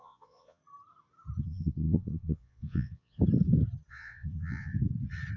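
A loud, low rumble on the microphone starts about one and a half seconds in. In the second half, a few short, evenly spaced bird calls sound over it. Faint chirps come before the rumble.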